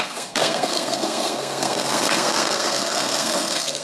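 Skateboard: two sharp clacks of the board hitting the ground about half a second and half a second in, then a steady rumble of its wheels rolling over rough asphalt.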